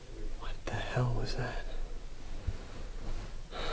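A person's breathing with faint whispered vocal sounds: a brief low murmur about a second in and a breathy exhale near the end, over a steady low hum.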